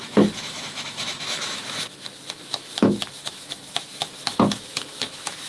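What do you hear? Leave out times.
Flour being sifted through a round-framed hand sieve over a metal bowl: a steady rustling hiss as the sieve is shaken, with sharp knocks of the sieve frame against the bowl.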